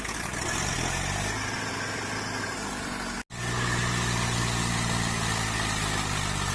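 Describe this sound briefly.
Diesel engines of a tractor and a backhoe loader running close by, engine speed rising and falling again and again.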